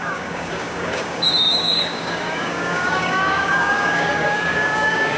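Spectators and players at a football kickoff making steady crowd noise, with a short high whistle blast about one and a half seconds in. Then a held, slowly rising yell builds from several voices toward the kick.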